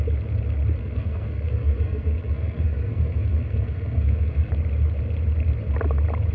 SBG, Gorg Negre - Torrent del Infern (hidro1)
Exploración con hidrófonos del torrente y la cascada.
20 July 2011, 15:00